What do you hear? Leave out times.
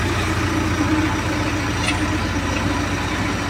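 JCB 3DX backhoe loader's diesel engine heard from inside the cab, running.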